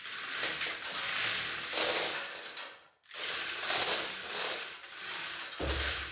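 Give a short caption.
Hand-operated chain hoist being worked under the load of a heavy cast-iron engine crankcase, its ratchet clicking and chain rattling in spells.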